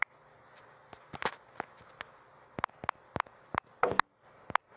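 Finger taps on a smartphone touchscreen while typing on the on-screen keyboard: irregular sharp clicks, about fifteen in all, with a brief scuffing noise about four seconds in.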